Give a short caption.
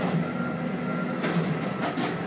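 KiHa 185 diesel railcar running along the track: its engine drones low beneath irregular sharp clicks of the wheels over rail joints and a thin steady whine.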